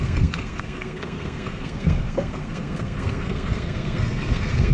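Wind rumbling on the microphone in a small open boat on the sea, with water lapping at the hull. The rumble swells near the start, about two seconds in, and most strongly near the end.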